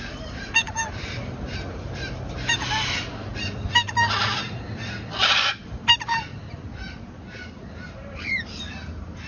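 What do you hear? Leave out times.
Parrots squawking.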